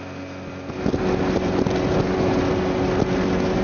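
Motorboat's outboard motor running at speed, with water rushing past the hull; it comes in suddenly about a second in, loud and steady, with a high wavering whine over the engine. Before that only a fainter steady hum.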